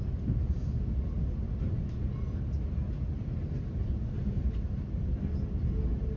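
Inside a Class 350 Desiro electric multiple unit on the move: a steady low rumble of the wheels on the rails, with a few faint clicks.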